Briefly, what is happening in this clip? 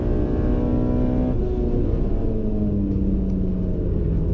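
Naturally aspirated Honda B18C four-cylinder, stroked to 1943 cc with road race cams and a custom header, pulling hard on track, heard from inside the stripped cabin. Its pitch climbs and drops sharply several times with the gear changes and braking.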